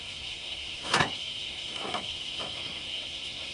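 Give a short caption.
Scattered clicks and knocks of a plastic pop-up headlight shroud and its screws being handled and lifted off, over a steady high-pitched hiss.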